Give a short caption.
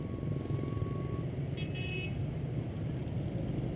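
Motor scooter riding in dense motorbike traffic: a steady engine and road rumble.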